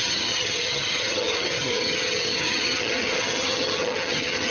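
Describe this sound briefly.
Bissell PowerForce Compact 23T7-V bagless upright vacuum running while pushed back and forth over carpet.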